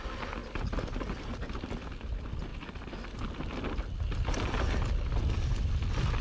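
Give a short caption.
Mountain bike descending a dirt singletrack: heavy wind buffeting on the microphone and tyre noise on the trail, with short knocks and rattles from the bike over rough ground. The rumble rises and falls with the riding.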